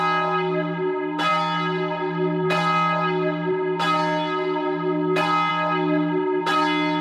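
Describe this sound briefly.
A ring of eight church bells with a 22 cwt tenor in E-flat, rung full circle and heard from inside the bell chamber: an even, unbroken succession of loud strikes, with the long bell notes carrying on underneath.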